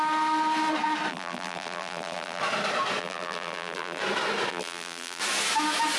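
Darjeeling Himalayan Railway narrow-gauge saddle-tank steam locomotive sounding its steam whistle, one chord held for about two seconds, then a short toot near the end. Under it runs a steady hiss of escaping steam, which grows louder in the second half.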